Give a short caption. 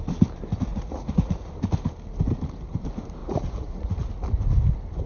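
Hoofbeats of a bay filly moving on a soft chip arena surface: irregular dull thuds.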